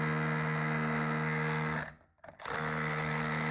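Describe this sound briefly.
DeWalt XR cordless SDS rotary hammer in chisel mode, its wide flat chisel bit hammering out brick to make room for a socket back box.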